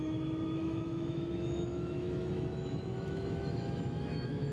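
Robinson R66 helicopter's Rolls-Royce RR300 turboshaft engine spooling up during start, its whine climbing slowly and steadily in pitch over the low rumble of the turning main rotor, heard from inside the cabin.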